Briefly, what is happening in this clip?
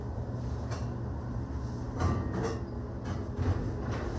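Steady low rumble of restaurant kitchen noise.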